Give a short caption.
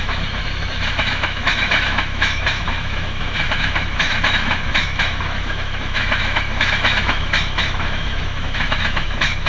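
Electric-hauled passenger train passing close by, led by an ÖBB Taurus locomotive. Under a steady low rumble, the coaches' wheels clatter over rail joints and points.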